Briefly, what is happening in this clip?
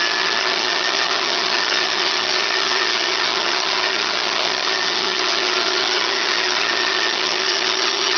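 Long-handled electric drywall sander running against a dried plaster join on a ceiling, with its dust-extraction vacuum drawing through the hose. A steady hum with a thin whistle above it that drifts slightly in pitch.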